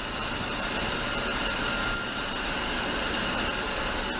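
Engine and road noise inside the cab of an old one-ton pickup truck under way, a loud, steady drone.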